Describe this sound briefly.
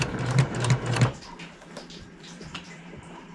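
Electric sewing machine stitching quilt squares fed through one after another.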